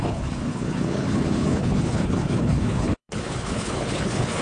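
Small gasoline engine of a brush fire truck's skid-mounted water pump running steadily at working speed. It cuts out for a split second about three seconds in, then the same steady running resumes.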